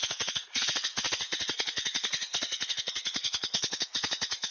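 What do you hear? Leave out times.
Songbird tutor recording.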